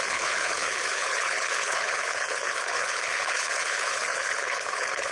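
Cabbage leaves frying in hot oil in a wok: a steady, even sizzle.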